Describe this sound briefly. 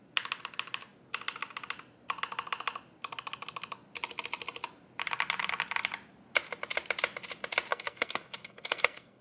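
Typing on a stock Drop CTRL High-Profile aluminium mechanical keyboard with lubed Momoka Frog linear switches and its original stabilizers, unmodded apart from the lube.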